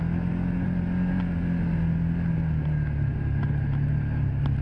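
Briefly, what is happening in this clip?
Can-Am Commander 1000 side-by-side's V-twin engine running under way, heard from the driver's seat.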